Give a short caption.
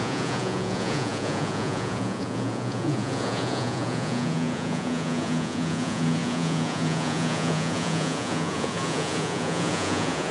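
Motor yachts running past at speed: a steady rush of hull spray, wake and surf, with wind on the microphone.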